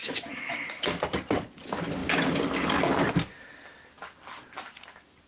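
Handling noise as an Anet A8 3D printer is turned round: a few knocks and clicks, then a scraping slide lasting about a second and a half, followed by a few faint clicks.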